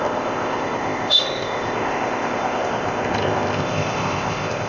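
Street traffic noise along a road: a steady hum of passing vehicles, with one sharp, short high-pitched ping about one and a half seconds in.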